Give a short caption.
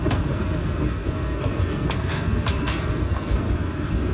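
Hurricane-force wind and heavy rain blowing hard, rumbling on the microphone, with frequent short cracks and knocks throughout.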